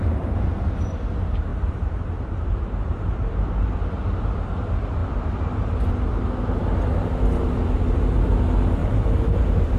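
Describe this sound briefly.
Police vehicles (SUVs and a pickup) driving past one after another, a steady wash of tyre and engine noise with a deep rumble underneath.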